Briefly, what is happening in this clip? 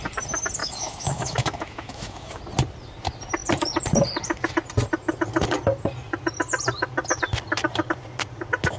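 Chickens clucking in quick runs of short pulses, with small birds chirping faintly now and then.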